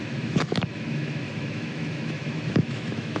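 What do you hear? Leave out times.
Crackling and rustling of a phone's microphone being handled and rubbed close up, over a steady low hum.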